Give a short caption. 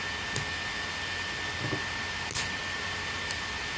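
Plastic K'nex connectors and rods clicking as they are snapped together by hand: a handful of scattered sharp clicks.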